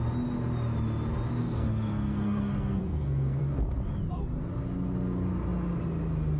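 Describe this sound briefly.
Supercharged mini jet boat's engine running hard through river rapids, its pitch rising and falling as the throttle is worked, with a high whine that follows the engine speed and rushing water underneath.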